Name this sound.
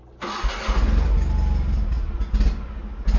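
tractor engine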